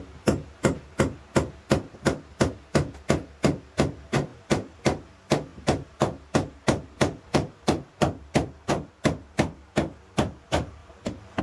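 A hand tool striking wood in a steady rhythm, about three sharp blows a second, each one evenly loud.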